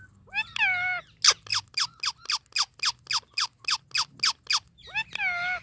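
Indian ringneck parakeet calling: a drawn-out call that drops in pitch, then a quick run of about a dozen short, sharp squawks at about four a second, then another drawn-out call near the end.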